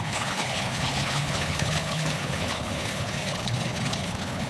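Metal shopping carts, a single cart and a row of four nested carts, rolling across asphalt after a push: a steady clattering rush of wheels and wire baskets that starts right at the push.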